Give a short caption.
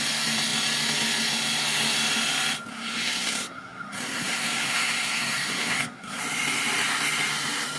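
Turning tool cutting a large blank of monkey puzzle tree wood spinning on a lathe: a steady rough hiss of shavings being peeled off.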